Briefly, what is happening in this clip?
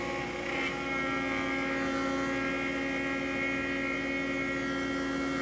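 CNC router spindle with a 1/4-inch roughing end mill cutting hard Honduran rosewood at a 40 inches-per-minute feed: a steady motor whine over the rasp of the cut.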